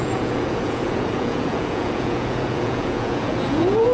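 Steady supermarket room noise: a low, even hum with a rushing haze, the kind given off by open refrigerated display cases and ventilation.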